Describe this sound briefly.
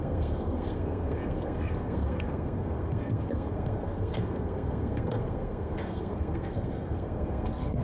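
Hairy woodpecker pecking at seed on a wooden platform feeder: irregular sharp taps, some in quick runs of two or three, over a steady low background noise.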